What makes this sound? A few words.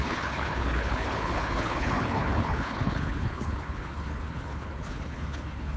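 road traffic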